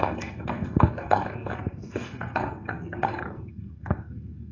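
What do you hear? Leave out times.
Wire whisk stirring gram flour in a glass bowl, clicking and scraping irregularly against the glass, while water is poured in a little at a time and worked into the flour.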